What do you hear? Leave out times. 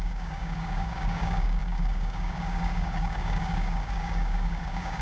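2013 Toyota FJ Cruiser driving on a snow-covered road, heard from a camera on the outside of the vehicle: a steady, loud low rumble of wind and road noise with a constant hum running through it.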